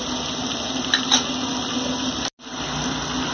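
Steady low background hum and hiss, with two faint clicks about a second in. The sound cuts out completely for a moment just before three seconds.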